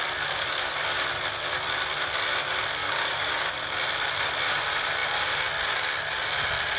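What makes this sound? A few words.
CNC mill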